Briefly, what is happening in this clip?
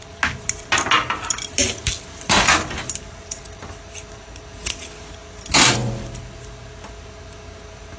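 Lineman's scissors and Cat5e cable being handled, with a run of small metallic clicks and clinks.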